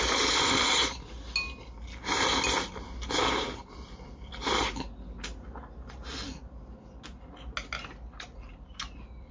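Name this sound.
noodle slurping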